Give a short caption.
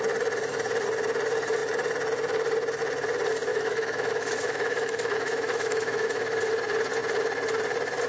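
Small CNC milling machine at work. A steady electric hum runs throughout.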